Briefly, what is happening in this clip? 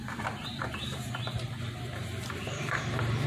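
Birds chirping.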